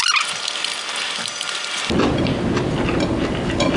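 Metal utensil scooping fried rice in a glass bowl: a short scratchy scrape at the start, then faint clicks and rustling. A steady background hiss steps up about halfway through.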